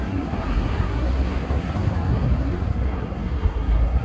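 Outdoor background noise: a steady hiss over a low, unsteady rumble, like distant traffic and wind on the microphone.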